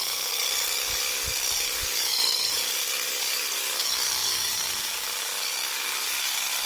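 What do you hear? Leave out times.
MUSASHI WE-700 corded electric weeding vibrator buzzing steadily as its vibrating fork blade works into the soil around a weed, the pitch sagging briefly several times.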